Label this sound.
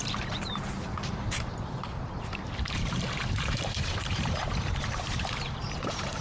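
fish splash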